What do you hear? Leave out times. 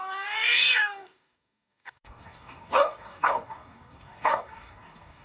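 A domestic cat giving four long, drawn-out meows, each wavering up and down in pitch, with short pauses between them.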